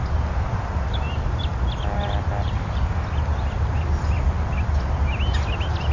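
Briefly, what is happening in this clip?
Tecsun PL-660 portable shortwave radio being tuned between stations: hiss and static.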